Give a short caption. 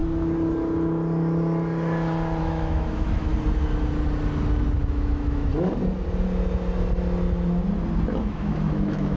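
Sports car engines running at a steady cruise, mixed with wind and road rush in an open-top car.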